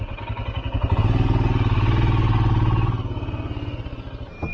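Motorcycle engine labouring up a very steep climb, its revs and loudness rising about a second in and easing off again after about three seconds.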